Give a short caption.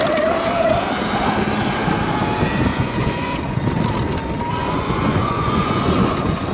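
Sur Ron X electric dirt bike's drivetrain whining while it rides a rough trail, the pitch rising and falling with speed, over the rumble of the tyres and wind buffeting a microphone inside the rider's helmet.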